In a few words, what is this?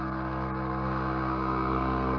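air compressor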